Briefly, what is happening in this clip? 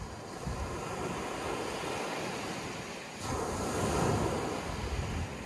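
Ocean surf: waves rushing in and washing back.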